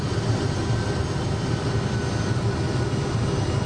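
Steady rumble of engine and airflow noise played by an Airbus A320 full flight simulator's cockpit sound system on final approach, with a few faint, steady high tones above it.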